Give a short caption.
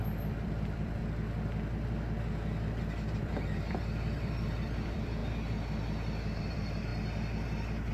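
Vehicle engine running with a steady low rumble.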